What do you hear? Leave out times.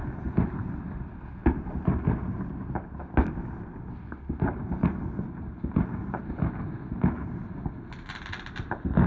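Fireworks and firecrackers going off around the neighbourhood: dozens of sharp bangs and pops at irregular intervals over a low rumble.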